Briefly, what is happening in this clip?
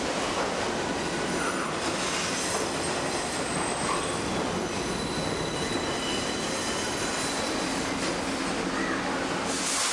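Three-car R62A subway shuttle train pulling into a curved station over a steady rumble.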